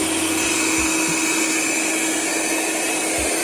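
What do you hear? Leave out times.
erabros LS1 LiDAR robot vacuum-mop running a spot clean: a steady rushing noise with a constant hum.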